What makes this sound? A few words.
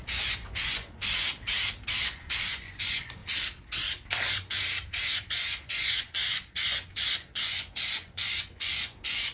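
spray can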